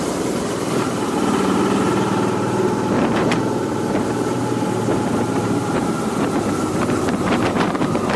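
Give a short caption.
Honda Deauville V-twin motorcycle engine running at road speed, with wind rushing over the microphone.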